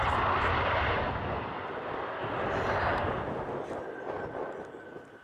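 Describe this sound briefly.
Dassault Rafale M's twin Snecma M88 turbofans, loud as the jet passes low on final approach.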